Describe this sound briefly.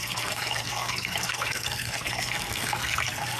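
Water trickling steadily over stacked stones into a shallow pool from a small backyard waterfall.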